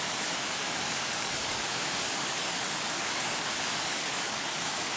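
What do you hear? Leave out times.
Water falling over the tiered limestone cascades of a large waterfall: a steady, even rushing hiss, strongest in the high range, with no breaks.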